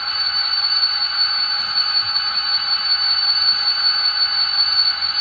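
Steady high-pitched whine over a hiss: two held tones that don't change, with no bass.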